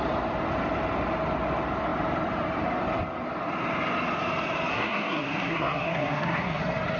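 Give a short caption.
Boeing 777-300ER's twin GE90 turbofan engines running at taxi power: a steady jet roar with a high whine over it as the airliner taxis.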